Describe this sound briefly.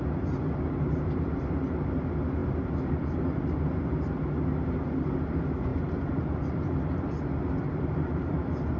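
Steady cabin drone of a Boeing 737-800 in cruise, engine and airflow rumble heard from inside the cabin by the window.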